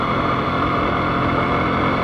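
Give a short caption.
ATV engine running at a steady note.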